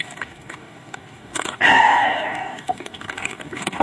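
Light clicks of hands handling fishing line and bait against a wooden boat, a breathy exhale of about a second roughly two seconds in, and a sharp knock on the hull near the end.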